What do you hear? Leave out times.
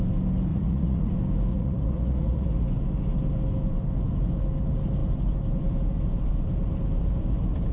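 Semi truck's diesel engine running, heard from inside the cab as a steady low drone.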